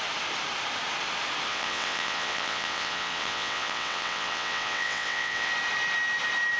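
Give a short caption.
Steady city street traffic noise of engines and tyres.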